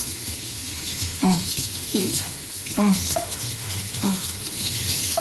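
Kitchen tap running water into a sink during washing-up, a steady hiss of water.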